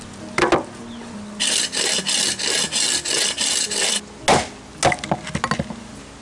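Hacksaw cutting through a cow leg bone, a run of quick back-and-forth strokes, about four a second, lasting a couple of seconds. Sharp knocks on the wooden chopping block come just before and after the sawing.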